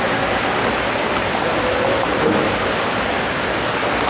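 Steady background hiss with no clear event, and a couple of faint short sounds about halfway through.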